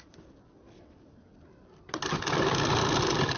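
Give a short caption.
Domestic straight-stitch sewing machine stitching a seam along the edge of a thin fabric sleeve piece.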